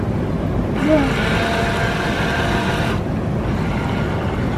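Small electric motor of a radio-controlled toy boat whining as it runs across the water; the high whine stands out from about a second in and drops away about three seconds in.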